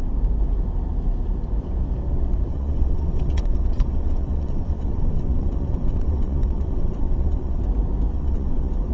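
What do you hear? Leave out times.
A car's engine and tyre noise, heard from inside the cabin as a steady low rumble while driving.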